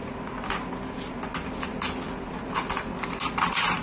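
Scattered small clicks and taps from hands working the metal retention lever and load plate of an LGA775 CPU socket on a motherboard, opening it to take a processor. The sharpest click comes near the end.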